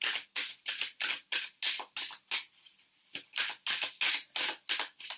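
A tarot deck being shuffled by hand: a quick, even run of crisp card strokes, about four a second.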